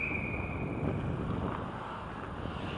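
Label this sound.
whistle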